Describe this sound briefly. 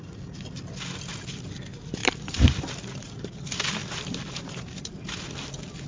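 Dry sandy clay lumps crumbled by hand.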